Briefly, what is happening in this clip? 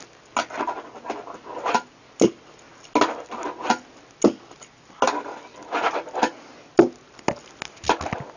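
Fingerboard being flipped and ridden on a small plastic stair set: irregular sharp clacks of the board popping and landing, with short stretches of wheels rolling between them.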